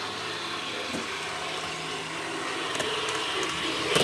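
HO-scale model bullet train running along the layout track: a steady electric-motor whir with wheel noise on the rails, growing louder as it approaches and swelling about four seconds in as it passes close.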